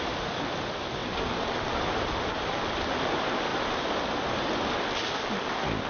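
Heavy cloudburst rain pouring down, a steady loud hiss of rain hitting the ground.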